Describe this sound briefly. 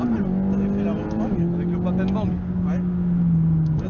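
Motortech-tuned McLaren 540C's twin-turbo V8 heard from inside the cabin at track speed. The engine note climbs under acceleration and falls off on lift and braking, again and again through the corners, with quick drops in pitch at gear changes.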